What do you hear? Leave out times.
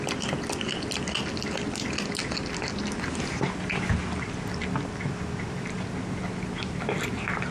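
Cats chewing raw chicken legs and thighs with the bone and skin on: irregular wet clicks and crunches of teeth on meat and bone.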